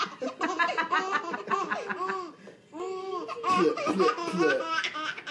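A baby laughing hard in quick repeated bursts. The laughter breaks off for a moment about two and a half seconds in, then starts up again.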